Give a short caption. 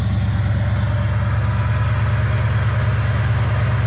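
1978 Ford F100's 302 V8 engine idling steadily.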